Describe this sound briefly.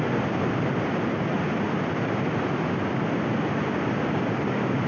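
Flowing river water: a steady, even rush of water.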